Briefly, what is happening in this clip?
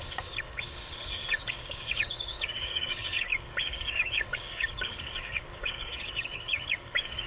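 Eaglets calling in the nest: runs of short, high-pitched chirps and cheeps, repeated again and again with brief pauses.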